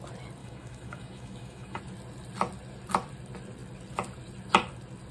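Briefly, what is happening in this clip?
Kitchen knife cutting green bell pepper on a plastic cutting board: about half a dozen sharp knocks of the blade on the board, spaced irregularly.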